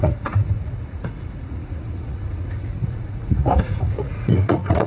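Scattered metallic clicks and taps of an adjustable spanner and hands on a brass LPG hose fitting while the gas connection is tightened, with a cluster of taps near the end. A low steady hum runs underneath.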